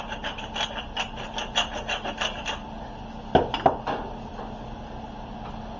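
Pepper mill grinding black pepper, a rapid even series of gritty rasping turns, about three or four a second, that stops about two and a half seconds in. Two sharp knocks follow about a second later.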